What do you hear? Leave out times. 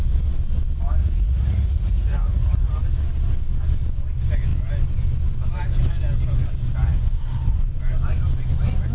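School bus engine and road noise heard from inside the cabin, a loud, steady low rumble, with passengers talking in the background.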